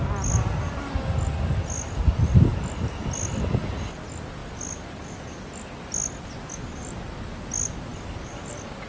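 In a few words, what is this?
insect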